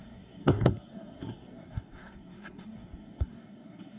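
A finished 3D print being taken off the printer's build plate by hand: two sharp clicks just under a second in, then light scraping and a scatter of small ticks.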